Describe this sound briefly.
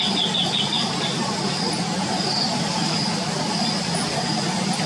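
Steady high insect trilling, like crickets.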